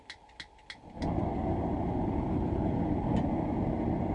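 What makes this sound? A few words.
propane forge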